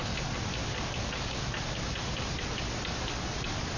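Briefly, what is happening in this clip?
Cat's claws picking and scratching at a window screen's mesh.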